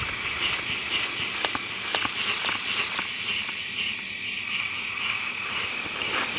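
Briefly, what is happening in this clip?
Night insects chirping in a regular pulse.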